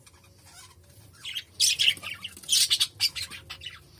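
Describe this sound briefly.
Cockatiels giving short, harsh squawks and chirps at irregular intervals, some of them loud.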